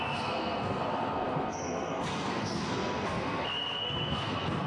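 Echoing sports-hall din during a volleyball game: several short high squeaks lasting about a second each, a few sharp ball hits, and players' voices.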